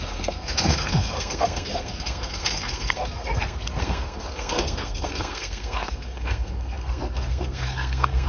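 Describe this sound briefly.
Dogs panting and shifting about in grass, over a steady low rumble.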